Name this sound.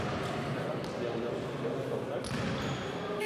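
buzzer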